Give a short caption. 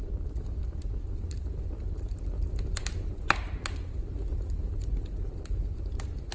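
Campfire crackling.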